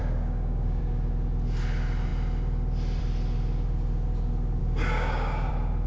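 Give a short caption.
A man breathing hard from exertion.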